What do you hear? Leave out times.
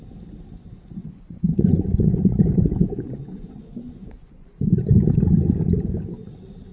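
Scuba diver breathing out through the regulator underwater.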